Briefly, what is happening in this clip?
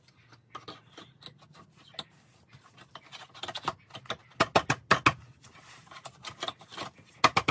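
Hard plastic toy kitchen parts clicking and knocking together as pink shelves are pressed onto white plastic tube legs.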